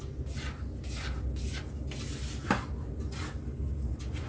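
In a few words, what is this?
spatula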